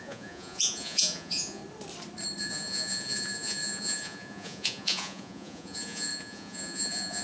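Lovebird giving short, shrill, piercing calls: two loud ones about half a second in and two more about four and a half seconds in. Between and after them, a steady high-pitched ringing tone sounds twice, each time for a couple of seconds.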